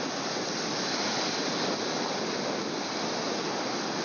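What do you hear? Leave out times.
Surf breaking and washing up the beach, a steady rushing noise, with wind buffeting the microphone.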